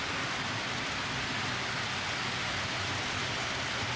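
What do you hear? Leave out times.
HO-scale model freight train running on the layout track.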